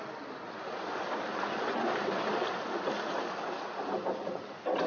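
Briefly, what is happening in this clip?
Rock and earth fill sliding and clattering out of a dump truck's raised tipper bed: a dense run of knocks and rattles over steady noise.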